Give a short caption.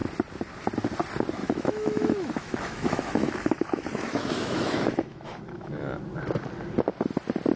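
Footsteps crunching over thin, patchy snow, with the knocks and rubbing of a handheld camera carried while walking.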